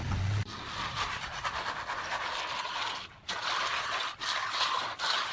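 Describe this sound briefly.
Wet concrete being scraped and levelled by hand with a trowel and a long straightedge: a steady gritty scraping, broken by a few short pauses.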